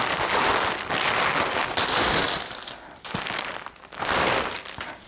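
Plastic packaging crinkling and rustling as a plastic-wrapped rug is pulled out of a poly mailer bag and handled, busiest over the first two or three seconds, then two short rustles.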